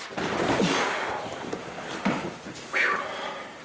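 Black leather couch rubbing and squeaking as one man slides over and another sits down beside him, with a few short squeaks that slide in pitch.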